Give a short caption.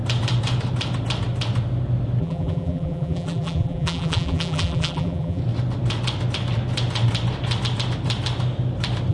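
Rapid typing on a keyboard, in several fast runs of key clicks broken by short pauses. A steady low hum runs underneath.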